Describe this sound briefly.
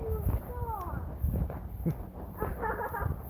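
Indistinct, wordless voice sounds coming on and off, over a steady low rumble.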